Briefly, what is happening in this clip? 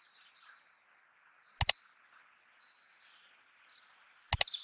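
Small birds chirping and twittering over a faint steady hiss.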